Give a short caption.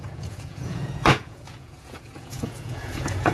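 Long-bladed knife chopping through a sweetlips fish onto a slatted wooden table: four sharp chops at uneven intervals, the last one fainter.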